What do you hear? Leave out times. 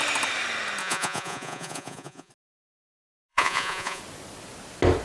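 Electric hand mixer running steadily, its wire beaters whisking egg whites into meringue in a glass bowl.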